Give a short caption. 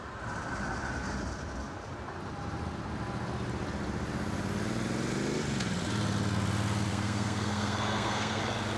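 City street traffic: cars passing with engine and tyre noise.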